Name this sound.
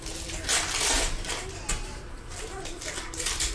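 card pack wrapper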